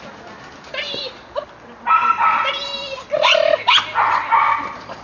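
Small dog yapping in high-pitched barks, in a few bursts through the middle.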